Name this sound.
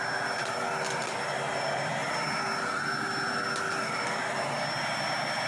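vacuum cleaner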